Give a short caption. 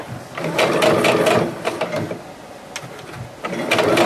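Electric domestic sewing machine stitching a seam through layered patchwork fabric: a short run of stitches.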